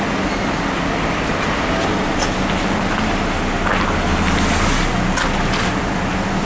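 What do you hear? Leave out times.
Steady low background rumble, like distant road traffic, with a few faint clicks scattered through it.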